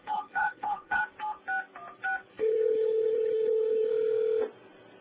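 Telephone touch-tone (DTMF) dialing: about ten quick two-note beeps as an automated phone system dials a number, followed by a steady ringback tone lasting about two seconds as the called line rings.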